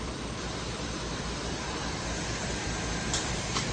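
Cube ice machine running steadily at the end of its freeze cycle, just before it goes into harvest, as a low, even machine hum. A single sharp click comes near the end.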